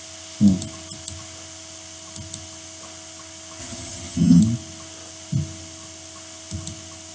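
Steady electrical mains hum from the recording setup, with a few faint computer mouse clicks and five short, low vocal sounds from the narrator, the strongest about halfway through.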